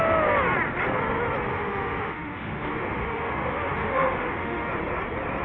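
DJI FPV drone's motors and propellers whining in flight over a steady hiss, the pitch falling about half a second in and then holding lower and steady.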